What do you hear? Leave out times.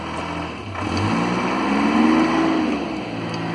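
An engine running steadily.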